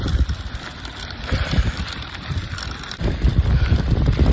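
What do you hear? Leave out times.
Gusty wind buffeting the phone's microphone.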